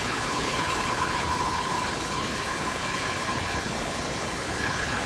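Loud, steady rush of falling and churning water in an indoor waterpark, from the slides and the splash pool at their run-out.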